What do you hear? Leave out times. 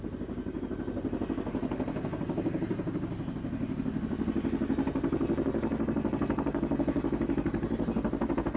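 Helicopter in flight.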